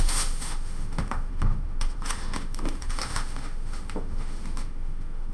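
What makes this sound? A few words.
card pack wrapper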